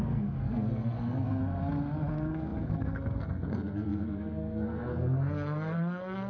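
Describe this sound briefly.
Several racing cars' engines revving hard on a circuit, often two or more at once. Their pitch repeatedly climbs and drops as the cars accelerate out of the corners and brake into them.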